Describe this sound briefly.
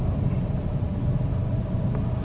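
Steady low room hum with a faint, constant higher tone above it, and no distinct events.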